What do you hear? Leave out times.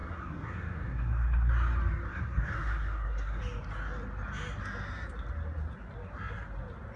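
Crows cawing, many calls overlapping into a steady chorus.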